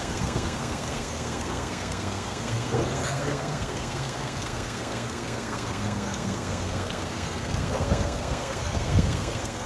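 Small garden fountain trickling, faint and steady, with a faint low hum beneath.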